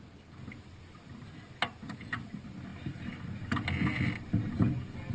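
Sailing yacht under way: a steady low rumble of wind and water on the action-camera microphone. There are a couple of sharp clicks about one and a half seconds in, and a brief hiss around three and a half seconds in.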